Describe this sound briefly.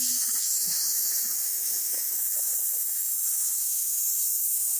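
Compressed-air spray gun hissing steadily as it sprays contact adhesive onto a door panel.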